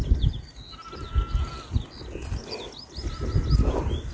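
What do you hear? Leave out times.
Oxford Sandy and Black sow and piglets grazing and rooting in grass.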